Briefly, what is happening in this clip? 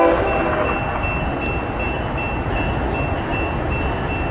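BNSF freight train passing close by.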